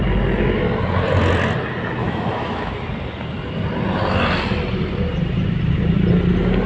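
A moving vehicle's engine and road noise heard from inside, a steady low rumble, with two swells of rushing noise about one and four seconds in.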